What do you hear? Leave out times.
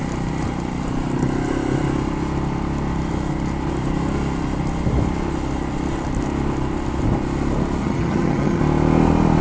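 ATV engine running while riding.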